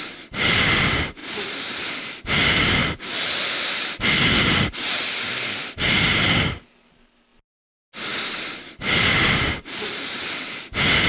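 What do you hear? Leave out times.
A person breathing heavily inside a tiger costume head.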